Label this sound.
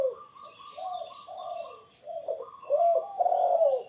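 dove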